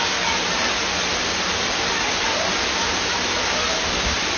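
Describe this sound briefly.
Floodwater rushing fast down a street around parked cars, a steady loud rushing hiss, with one brief thump near the three-quarter mark.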